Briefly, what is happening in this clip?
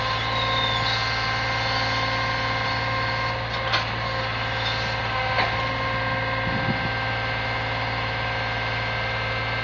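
Lorry engine running steadily to power a truck-mounted hydraulic crane, a constant drone with several fixed pitches. A few short knocks and clunks sound now and then as the crane's brick grab handles packs of bricks.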